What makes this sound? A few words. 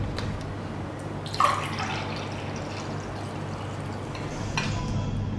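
tableware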